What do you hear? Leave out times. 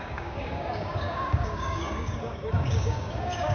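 A basketball game in a school gymnasium: the ball bouncing on the hardwood court as players dribble, with spectators' voices and shouts echoing through the hall.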